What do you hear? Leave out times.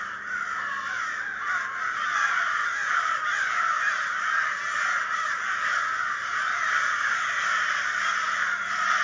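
A large flock of crows cawing continuously, many calls overlapping into a steady racket.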